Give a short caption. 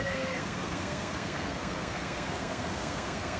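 Steady rush of water streaming over the ride surface of an indoor standing-wave surf simulator.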